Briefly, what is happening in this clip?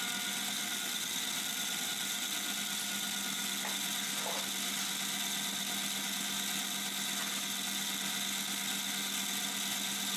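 Crankshaft balancing machine spinning a big-block Chevy crankshaft with bobweights.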